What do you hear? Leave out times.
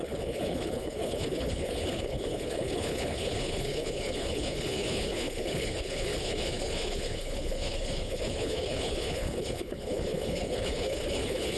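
Steam locomotive S 33-037 running along the line at a steady speed: a continuous rumble and clatter of wheels, rods and motion on the rails.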